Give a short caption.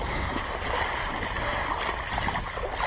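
Shallow stream water rushing and splashing around an angler wading in it, with wind buffeting the microphone.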